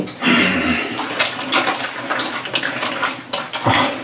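Hands scrubbing and squeezing wet socks in soapy water in a sink: irregular sloshing and squelching. There is a sharp knock at the very start and a duller thud about four seconds in.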